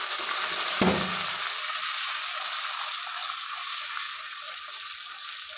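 Tomato and shallot paste sizzling in hot coconut oil while a spatula stirs and scrapes it around the pan, the sizzle easing off toward the end. About a second in comes a single dull thud, which the cook puts down to an oil container placed badly beside the pan.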